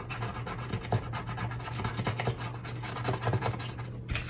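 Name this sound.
scratch-off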